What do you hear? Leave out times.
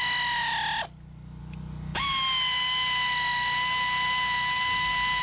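Air ratchet with a 7 mm hex bit backing out the brake caliper bolts. It runs in four bursts of steady whine.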